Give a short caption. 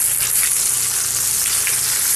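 Flour-breaded oysters frying in about an inch of hot canola oil in a pan.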